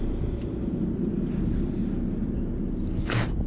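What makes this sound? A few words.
boat engine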